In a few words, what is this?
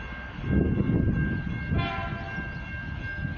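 level crossing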